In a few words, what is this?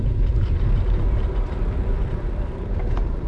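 bicycle ride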